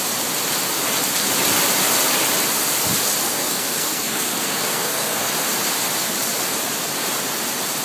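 Heavy rain pouring down in a steady hiss.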